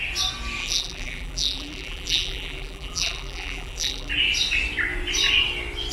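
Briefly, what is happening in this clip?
Birds chirping faintly.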